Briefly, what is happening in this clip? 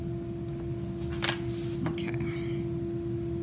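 A steady hum at one unchanging pitch runs throughout, with a faint overtone.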